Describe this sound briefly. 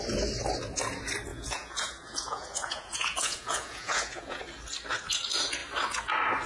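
Close-up chewing and mouth sounds of people eating mutton biryani by hand, with many short, irregular clicks.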